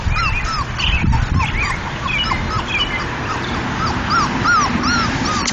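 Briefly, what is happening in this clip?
Four-week-old English Pointer puppy whimpering.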